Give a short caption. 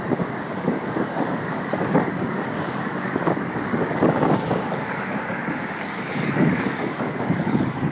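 Wind buffeting the microphone in gusts over road and traffic noise, as from moving along a street on an open vehicle.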